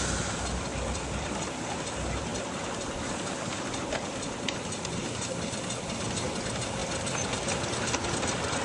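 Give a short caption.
Miniature ride-on steam locomotive running along its track, a steady noise of the engine working and its wheels on the rails.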